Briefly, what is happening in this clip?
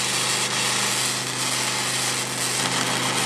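Unimig Viper MIG welder with flux-cored wire laying a continuous bead on steel.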